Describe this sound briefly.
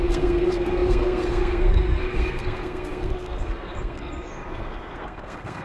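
Jet airliner passing overhead.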